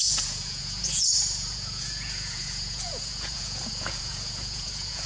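Two short, high-pitched squeals from baby monkeys, about a second apart near the start, over a steady high insect drone.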